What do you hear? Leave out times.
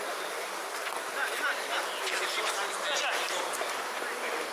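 Players' voices calling out across an outdoor football pitch during play.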